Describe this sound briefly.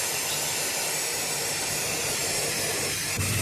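Aerosol spray-paint can hissing in long bursts, with a few short breaks between them.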